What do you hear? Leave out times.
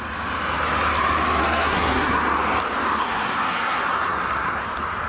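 Tractor running while it pulls a rotary hay rake through the cut grass.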